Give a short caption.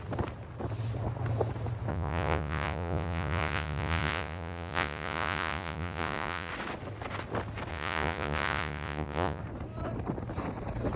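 Motorboat running over choppy sea: a steady engine drone under heavy wind buffeting on the microphone, with irregular splashes and slaps as the hull bounces through the waves.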